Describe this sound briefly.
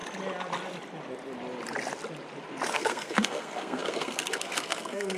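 Shallow, fast creek burbling over a gravel bed.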